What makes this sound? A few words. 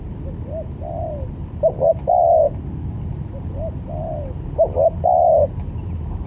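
dove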